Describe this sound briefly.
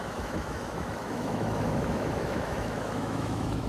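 Thermal Zone 3-ton central air conditioner condensing unit running.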